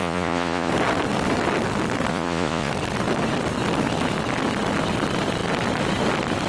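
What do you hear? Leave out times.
Steady rushing wind on the microphone of a track bicycle riding at speed around a wooden velodrome.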